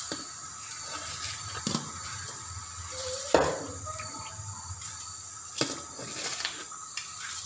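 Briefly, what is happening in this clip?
Soaked rice and water tipped from a steel plate into a pot of boiling water, with water splashing and a few sharp metal clinks of plate against pot.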